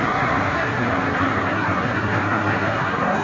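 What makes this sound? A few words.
traffic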